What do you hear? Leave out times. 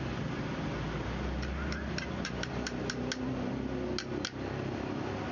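Light, sharp metallic taps.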